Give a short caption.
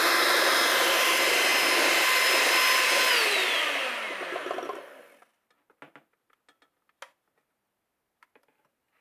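Electric hand mixer running steadily, its beaters whipping instant coffee, sugar and warm water into dalgona foam.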